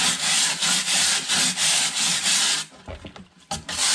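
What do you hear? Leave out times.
A wooden-backed scrubber scrubbed rapidly back and forth over the rusty metal canister of an old hand-crank ice cream maker, wet with rust-stained liquid.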